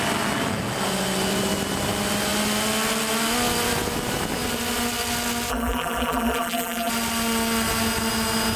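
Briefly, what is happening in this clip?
Camera drone's electric motors and propellers whining steadily in a chord of several tones.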